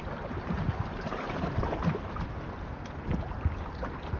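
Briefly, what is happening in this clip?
River current washing around a drifting WaterMaster inflatable raft: a steady rush of moving water with a few small splashes and ticks.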